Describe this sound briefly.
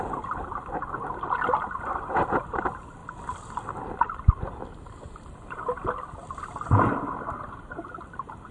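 Underwater sound of shallow sea water heard through a submerged camera.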